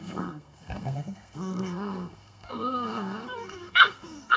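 Puppies play-wrestling, giving wavering whines and low play-growls, with two sharp, high yelps near the end.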